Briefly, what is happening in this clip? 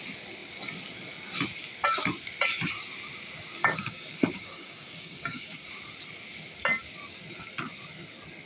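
Minced meat (keema) sizzling steadily as it fries in its spice masala in a small metal pot, while a wooden spoon stirs it and knocks and scrapes against the pot at irregular intervals.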